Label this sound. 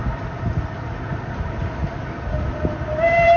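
steam whistle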